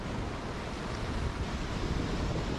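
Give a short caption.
Rushing mountain-river water, a loud steady noise, with wind buffeting the microphone.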